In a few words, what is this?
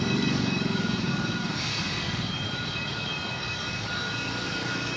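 crossing bell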